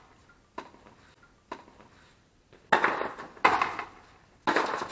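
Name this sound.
voices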